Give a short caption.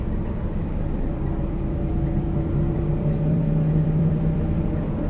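Interior of a moving MAZ-103T trolleybus: a steady low rumble of tyres on the road.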